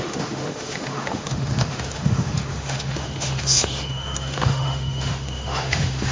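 Bicycle rolling over a rough paved road, with scattered clicks and rattles from the bike and the handheld phone. A low steady hum sets in about two seconds in, and a faint high steady whine joins it about a second later.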